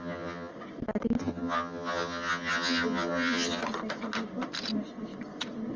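Playing cards being gathered and slid off a felt table by hand: papery scrapes and a scatter of sharp clicks, with faint voices behind.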